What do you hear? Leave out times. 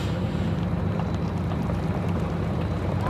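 GM Scenicruiser bus's two-stroke Detroit Diesel engine idling steadily.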